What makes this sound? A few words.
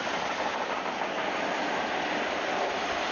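steam train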